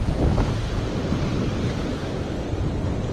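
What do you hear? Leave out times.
Wind buffeting the microphone over surf washing against the rocks, a steady rough rush with a couple of swells.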